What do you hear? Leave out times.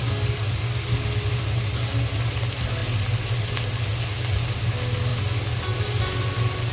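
Chopped red onions and garlic sizzling in olive oil in a non-stick pot as they are stirred.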